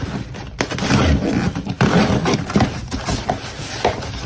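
A utility knife slicing through packing tape on a cardboard shipping box, then the cardboard flaps pulled open, with scraping and rustling and several sharp clicks and taps.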